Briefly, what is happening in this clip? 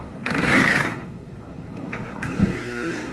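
Lionel 58 rotary snowplow, a motorized O-gauge toy train unit, running on three-rail track with a whirring electric motor.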